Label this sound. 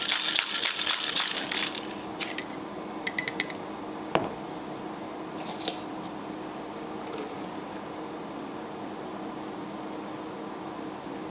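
cocktail shaker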